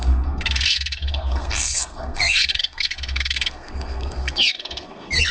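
Small garden birds calling: several short, quick up-and-down chirps and a few buzzy, rapid chattering trills, over a low rumble that comes and goes.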